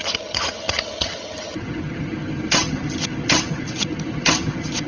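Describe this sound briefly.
Small sharp clicks and taps of a metal 3.5 mm jack plug and a pair of pliers being handled as the plug's housing is screwed on.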